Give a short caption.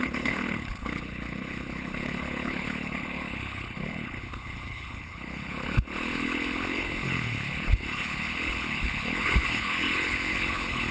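Dirt bike engine being ridden hard, revving up and down through the gears, heard from the rider's helmet camera.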